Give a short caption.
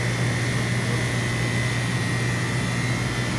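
Steady low mechanical hum with a thin, steady high whine: the background drone of a supermarket's building equipment.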